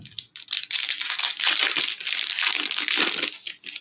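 Trading card pack wrapper being torn open and crumpled by hand: a dense crinkling that starts just under a second in and lasts until near the end.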